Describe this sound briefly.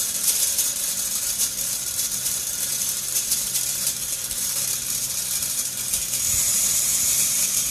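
Small brushed DC propulsion motor and gearing of a model race car spinning a wheel with no load, with a high-pitched whine.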